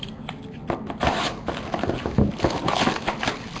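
Plastic wrap crinkling and crackling with light knocks as hands open a sealed cardboard box of trading cards. It starts quietly and turns into a dense run of crackles and clicks about a second in.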